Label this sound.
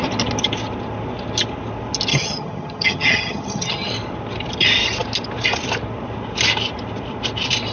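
eating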